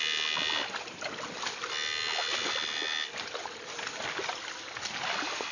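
Electrofishing device giving a high-pitched electrical whine in two bursts of about a second each as it is switched on and off in the water. A faint steady hum sits under it, with splashes and knocks in the water in the second half.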